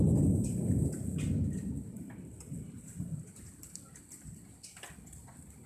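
A loud rumble of thunder that fades away over about two seconds, with heavy rain falling and scattered drips throughout.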